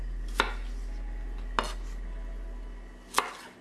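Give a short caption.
Chef's knife cutting peeled cucumber on an end-grain wooden cutting board.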